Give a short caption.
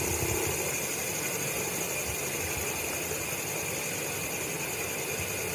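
Steady hum and hiss of a running machine with a faint high whine.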